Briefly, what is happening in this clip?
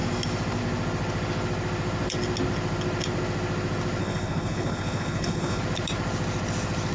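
Screwdriver working a screw into a Thompson Center percussion muzzle-loader lock, giving a few scattered small metal clicks and taps over a steady low hum.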